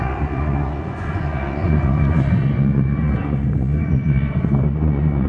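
Jet airliner passing low overhead: a loud, steady engine rumble with a whining tone on top.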